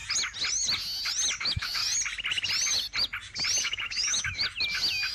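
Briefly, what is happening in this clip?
Dense, noisy chorus of many small songbirds chirping and twittering over one another without pause. It is a bird-lure (suara pikat) recording of agitated small birds.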